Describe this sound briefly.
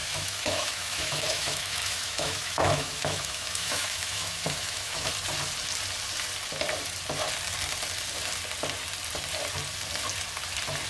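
Chopped vegetables with peas sizzling in hot oil in a pan while being stirred, a spoon scraping and clicking against the pan many times.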